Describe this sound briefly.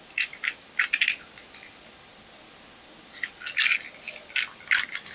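Plastic clicks and snaps of a Transformers Legacy United Voyager Class Motormaster action figure being transformed by hand, as its joints and parts are moved and pushed into place. The clicks come scattered and short.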